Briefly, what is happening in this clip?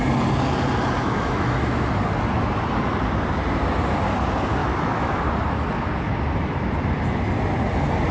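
Jet airliner's engines swelling as the aircraft approaches.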